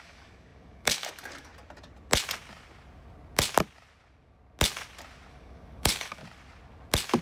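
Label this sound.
rifle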